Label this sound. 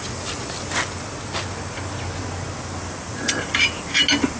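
wheel stud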